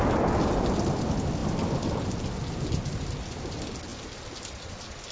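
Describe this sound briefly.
Thunderstorm.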